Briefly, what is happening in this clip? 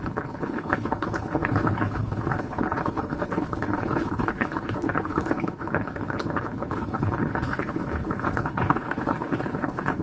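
Pot of salted water at a full boil, bubbling and popping steadily around pieces of peeled breadfruit.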